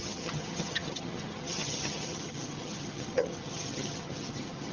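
Light rustling and small knocks of items being handled, over a steady background hiss, with one sharper click about three and a half seconds in.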